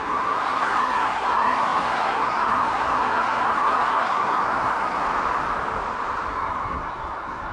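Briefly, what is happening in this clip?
Road traffic.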